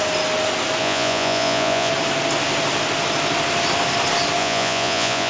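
Bus cabin noise in a heavy rainstorm: a steady rush of rain and road noise, with a thin whine slowly rising in pitch that stops near the end.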